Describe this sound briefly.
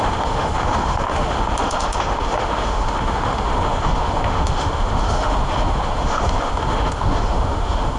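Mountain-bike tyres rolling over dirt and gravel with wind rushing over the microphone, a continuous low rumble with a few small clicks and rattles.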